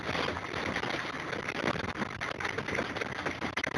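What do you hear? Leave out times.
Noise in the cab of a Jelcz GCBA 5/24 fire engine: a steady rumble under dense, continuous rattling and crackling.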